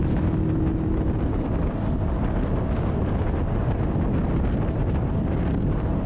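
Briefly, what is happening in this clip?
Honda Rebel 500's parallel-twin engine running through a TBR Comp S aftermarket exhaust while riding, its note rising and falling a few times, with heavy wind noise on the microphone.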